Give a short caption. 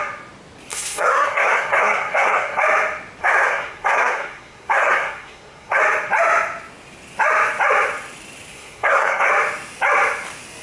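Dog barking over and over in play, in quick runs of two to four barks with short pauses between, while it play-bows at a small toy helicopter.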